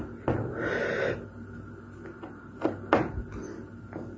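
Soft taps and rustles of a person's hands moving against the chest, face and clothing while signing, with a brief breathy rush about a second in.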